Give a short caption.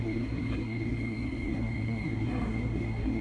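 Boeing 767-300ER cabin noise during the climb after takeoff. The turbofan engines and airflow make a steady low rumble, with a steady high whine on top.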